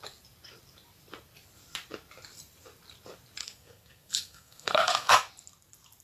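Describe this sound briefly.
A large lump of Akbulak chalk being bitten and chewed: sharp, dry crunches in clusters.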